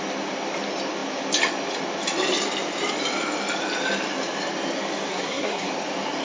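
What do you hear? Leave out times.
Distilled spirit poured from a glass jar into a glass vessel to fill it for an alcoholmeter reading, the pitch of the pour rising as the vessel fills. There are a few glass clinks and a steady hum underneath.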